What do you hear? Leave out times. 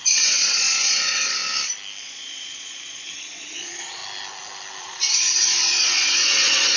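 Handheld angle grinder with a cut-off disc grinding into a steel bar.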